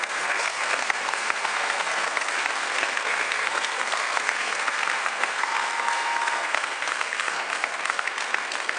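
Audience applauding steadily, a dense even patter of many hand claps, with a short steady high note about five and a half seconds in.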